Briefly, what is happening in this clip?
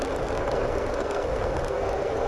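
JR 415 series electric train running at speed, heard from inside the car: a steady rumble of wheels on rail with a constant hum from the traction motors, echoing inside the Kanmon railway tunnel.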